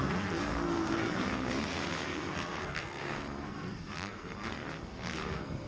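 Honda CRF250R's single-cylinder four-stroke engine revving hard under race load, its pitch rising and falling as the throttle opens and closes, with other motocross bikes close by.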